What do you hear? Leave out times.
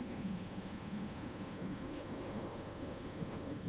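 Steady high-pitched drone of insects, unbroken throughout.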